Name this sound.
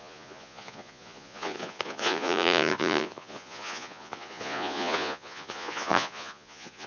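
zipper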